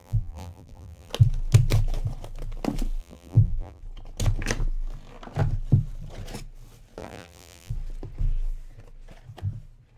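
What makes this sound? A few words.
plastic wrap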